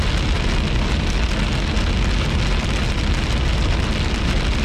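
Heavy rain pelting a moving car's windshield and roof, heard from inside the cabin as a steady, loud hiss over the low rumble of the road.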